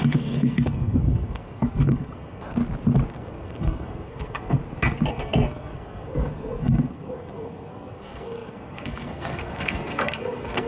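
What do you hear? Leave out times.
Hands wrestling a stiff braided radiator hose and its aluminium fitting onto the engine's coolant outlet: scattered clicks, clacks and rustling, with a few sharper knocks of metal on metal.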